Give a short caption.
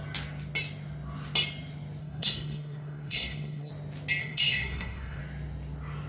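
Hands squeezing and shaping banana-flower vada batter over a steel bowl.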